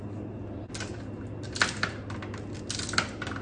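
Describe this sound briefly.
Scattered small clicks, taps and rattles of hands and a tool working on the metal gimbal housing while a rubber shift-cable bellows is seated, over a steady low hum.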